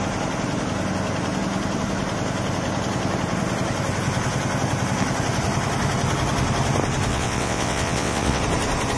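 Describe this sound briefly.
Richpeace multi-needle quilting and embroidery machine running while stitching quilted saddle-pad fabric: a steady mechanical hum and clatter.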